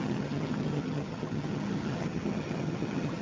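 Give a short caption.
Caterpillar 637E scraper and D8R bulldozer diesel engines running hard under load while the dozer push-loads the scraper: a loud, steady, heavy engine drone with a faint high whine coming and going.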